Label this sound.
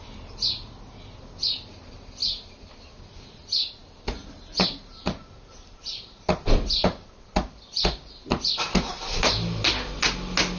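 bird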